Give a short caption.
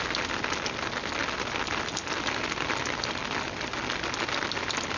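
Rain falling steadily on a wet wooden deck: a constant hiss with frequent sharp ticks of single drops hitting the boards and the standing water on them.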